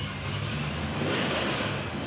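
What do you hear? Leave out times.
Chevrolet V8 in a 1971 Chevelle running on a newly fitted Edelbrock carburetor and Performer intake, idling steadily while its idle mixture is tuned for best vacuum.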